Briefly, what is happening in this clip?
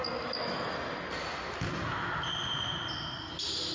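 Volleyball rally in a large gym hall.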